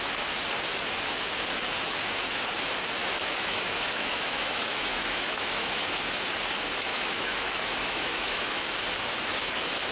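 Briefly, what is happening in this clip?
Steady rain falling: an even hiss of rain on a surface, with a few sharper drop ticks scattered through it.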